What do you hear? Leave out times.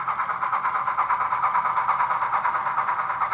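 Steam locomotive running sound from a Soundtraxx Tsunami2 sound decoder, played through the small speaker of an HO scale 2-8-2 Mikado model as it pulls a train.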